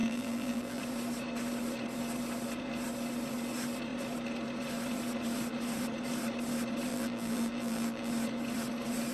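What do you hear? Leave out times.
Lathe running a wire wheel brush in its chuck, with the steady hum of the spinning machine under the scratching of steel bristles against a pewter knob as tarnish and corrosion are scrubbed off the metal.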